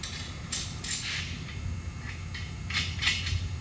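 Hand work on a steel machine frame: a few short metallic scrapes and clinks of bolts, washers and nuts being handled and fitted, clustered about a second in and again near the end, over a steady low hum.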